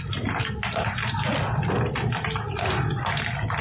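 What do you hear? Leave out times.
Chả giò (Vietnamese pork spring rolls) frying in shallow hot oil in a pan: a steady sizzle full of small crackling pops.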